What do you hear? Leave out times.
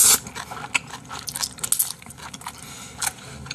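A person eating jjapaghetti black-bean noodles close to the microphone: wet chewing and mouth clicks throughout.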